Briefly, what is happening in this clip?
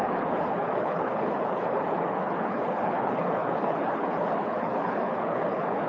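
Steady rushing noise without any clear pitch.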